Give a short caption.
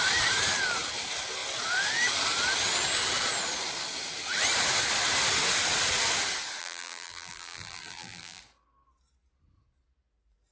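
Power drill with a twist bit boring through the pressed-steel body of a Tonka toy, the bit squealing now and then as it cuts.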